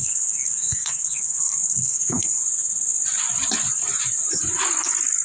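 A cricket chirring in one steady, high-pitched trill. Under it, soft squishing and scraping of hands kneading wheat-flour and jaggery batter in a steel bowl, a little louder from about three and a half seconds in.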